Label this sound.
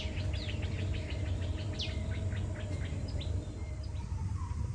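bird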